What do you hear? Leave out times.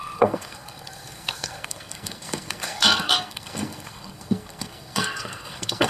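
Hands rubbing a dark sauce into a whole raw chicken in a stainless steel basin: wet squelching and slapping in short bursts.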